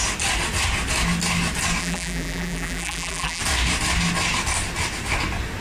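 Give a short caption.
Carrot grated on a metal box grater.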